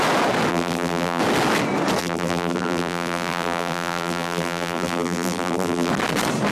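Roller coaster ride at speed: loud, steady wind rushing over the microphone together with the train running along the track.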